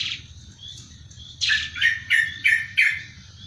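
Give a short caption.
Caged sparrow chirping: short, sharp chirps now and then.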